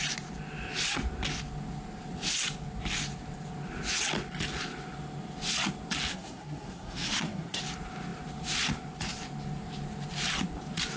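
Game cards flipped through one at a time in the hands, each card sliding off the deck with a short snap, about one a second at an uneven pace.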